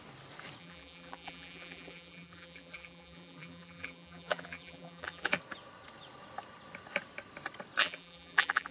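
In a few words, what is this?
mixed sounds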